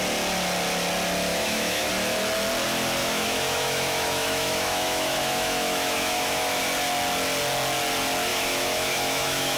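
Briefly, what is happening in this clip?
Garden tractor engine pulling a weight-transfer sled.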